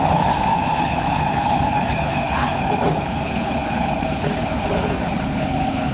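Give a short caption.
Onboard sound of a Kawasaki–Kinki Sharyo C151 metro train with PMSM traction running: a steady high whine from the traction motors over the rumble of the wheels on the track.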